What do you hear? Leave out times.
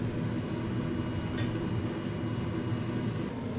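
Steady low mechanical hum, like a kitchen fan.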